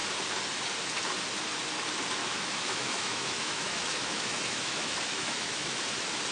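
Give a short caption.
Steady rain hissing during a thunderstorm.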